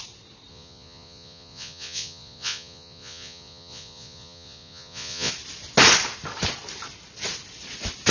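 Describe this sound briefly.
A steady, high insect trill.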